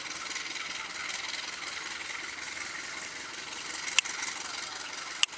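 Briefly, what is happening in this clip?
Diesel locomotive engine running steadily as the locomotive rolls slowly through the station.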